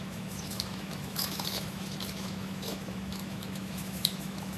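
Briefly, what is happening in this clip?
Chewing and biting of French-bread hoagie sandwiches close to the microphone: scattered short wet smacks and crunches over a steady low hum.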